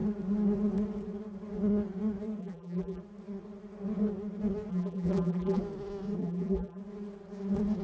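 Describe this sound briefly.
Bees buzzing together in a steady hum that swells and dips in loudness, its pitch wavering slightly.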